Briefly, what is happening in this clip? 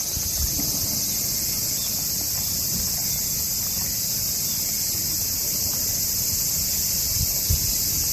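Steady high-pitched drone of summer insects.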